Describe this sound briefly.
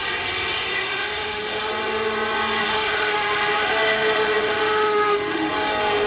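Several Pro Buggy off-road race cars' engines running hard as the pack races on the dirt track.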